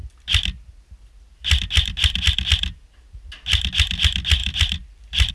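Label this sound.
airsoft gun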